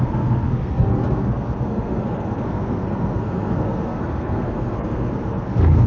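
Steady low road and engine rumble of a moving car, heard from inside the cabin by a dashcam microphone. A brief, loud low thump comes just before the end.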